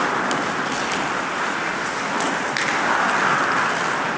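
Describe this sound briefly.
Ice hockey game play in an indoor rink: a steady rushing noise with a few sharp clicks scattered through it.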